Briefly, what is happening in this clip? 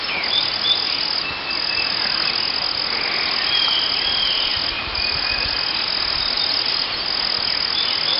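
A continuous high-pitched trill with a few brief breaks.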